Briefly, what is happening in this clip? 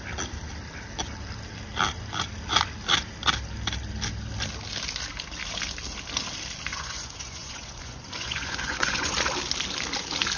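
A run of quick, sharp knife scrapes on a large raw trout.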